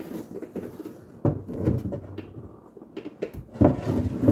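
Wooden dresser drawer being handled and worked back into the dresser: a sharp wooden knock about one and a half seconds in, then scattered knocks and scrapes of wood on wood.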